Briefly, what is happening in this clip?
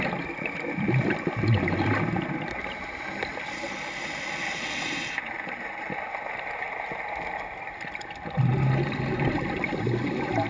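Scuba diver breathing through a regulator underwater.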